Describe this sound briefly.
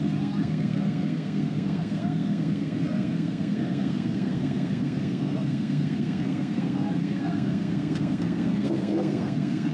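Several sport motorcycles idling together in a loud, steady hum, with a few short louder spikes, alongside passing street traffic.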